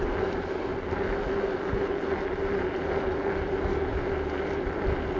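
Bicycle riding along a paved road: wind rushing over the microphone and tyre noise, with a steady hum throughout.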